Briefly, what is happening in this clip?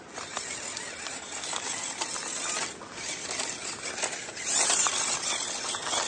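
WPL C24 1/16-scale RC crawler's small brushed motor and gears running, rising and falling in loudness as the truck crawls over rough ground, with scattered clicks and scrapes from the tyres and chassis.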